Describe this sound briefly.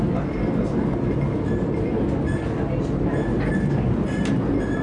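Steady rumble of a moving passenger train heard from inside the car.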